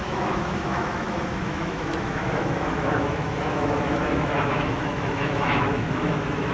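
Jet plane passing overhead: a steady rumbling noise that slowly grows louder.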